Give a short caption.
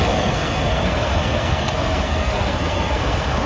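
Chevrolet Silverado Trail Boss's 5.3-litre V8 idling steadily, just after being remote-started from the key fob.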